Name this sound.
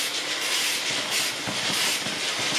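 cricket, metal casting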